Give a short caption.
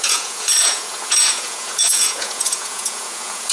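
Cooking on a gas stove: a pot of salted water boiling with a steady hiss, broken by sharp clinks and taps of metal chopsticks and utensils against the pot and a stainless frying pan as spaghetti is pushed in and stirred.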